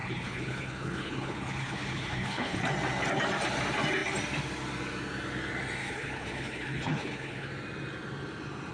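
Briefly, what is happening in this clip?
Hitachi hydraulic excavator's diesel engine running steadily, its pitch rising and falling as the boom and bucket work. Water splashes as the bucket scoops from the canal and throws it over a steel bridge deck, with scattered sharp clanks.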